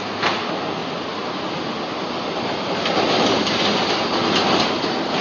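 Wuppertal Schwebebahn suspended monorail train pulling into the station, its wheels running along the overhead steel rail. The running noise grows louder about three seconds in as the cars pass close by, with a few sharp clicks.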